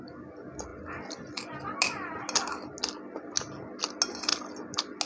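Metal spoon clinking and scraping against a plate of rice while eating, about ten sharp clinks at uneven intervals. A voice can be heard faintly in the background during the first half.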